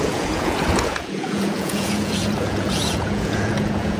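River current running steadily around the wading angler. A faint steady hum sits under it from about one and a half seconds in.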